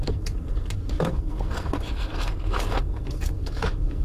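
Scissors cutting packing tape and a small box being opened by hand: a run of irregular snips, clicks and crackles.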